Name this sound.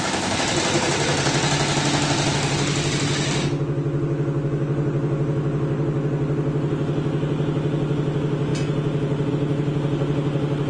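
engine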